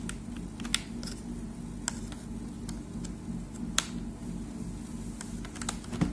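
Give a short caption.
Scattered light clicks and taps as a cable and its plug are handled at the side of a laptop, over a steady low hum.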